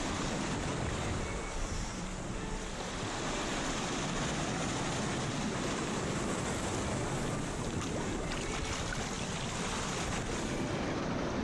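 Sea surf surging and washing over rocks, with whitewater churning, and wind buffeting the microphone.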